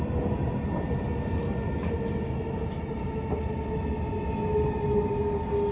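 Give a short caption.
Inside an SMRT C151 (Kawasaki–Kinki Sharyo) metro train on the move: a steady rumble of wheels on rail, with a traction motor whine that falls slowly in pitch as the train slows.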